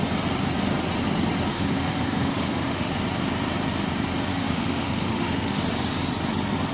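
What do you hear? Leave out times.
Fire-service equipment engines running steadily at a fire scene: a continuous low engine drone with no letup.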